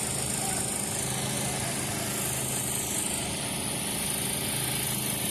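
A steady engine drone with a constant low hum, unchanging throughout.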